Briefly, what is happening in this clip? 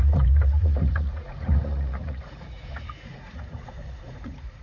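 Wind buffeting the microphone in a low rumble, with choppy waves slapping and knocking against a small boat's hull at irregular intervals.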